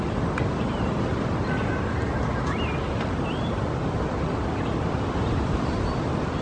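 Outdoor farmyard background: a steady low rumble with a few faint, short high chirps about one and a half to three and a half seconds in.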